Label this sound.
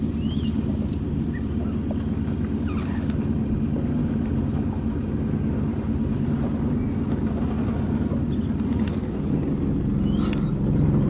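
vehicle engine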